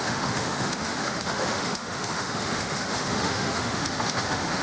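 Heavy storm rain pouring steadily, with scattered sharp ticks of drops striking hard surfaces.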